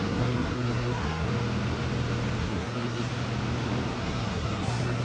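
A steady, low machine hum with an even background noise, with a brief faint hiss about four and a half seconds in.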